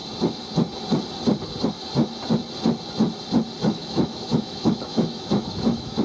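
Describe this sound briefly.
BR Standard Class 4 2-6-4T two-cylinder steam tank locomotive under way.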